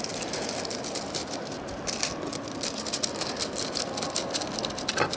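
Thin wooden kumiko strips clicking and rattling lightly against each other and the wooden jig board as they are gathered and shifted by hand: many small, quick clicks.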